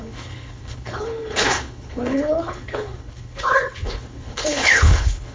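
Children's voices, faint and indistinct, in short snatches as they play on the floor. About four and a half seconds in there is a brief louder rustle with a low thump.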